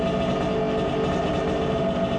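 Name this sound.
dirt bike engine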